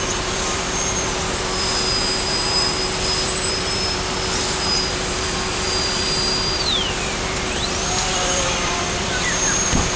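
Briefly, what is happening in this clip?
RC delta-wing plane's motor and propeller heard from far off.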